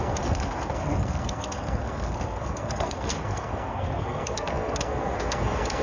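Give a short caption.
Wind rushing over the microphone and bicycle tyres running on asphalt, a steady rumbling noise with road traffic in the background and a few sharp clicks scattered through it.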